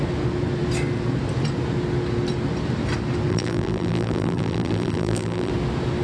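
Drilling rig floor machinery running: a loud, steady drone with a constant hum. A few light metallic clinks, from tools and pipe, are scattered through it.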